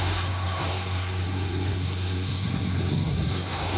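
Sliding-table panel saw running with a steady hum, its blade cutting through MDF board: a hissing cut about the first second and another starting near the end.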